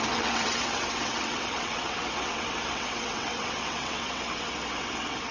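Electric food processor running steadily, pureeing a dry mix of arugula, parsley, Parmesan and pistachios with a steady motor hum. It is switched off near the end and winds down.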